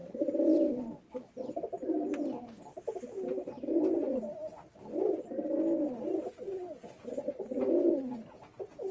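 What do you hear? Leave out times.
Domestic highflyer pigeons cooing over and over.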